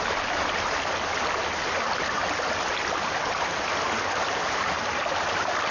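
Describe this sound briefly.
Babbling mountain stream: steady rushing water with many small splashes and gurgles.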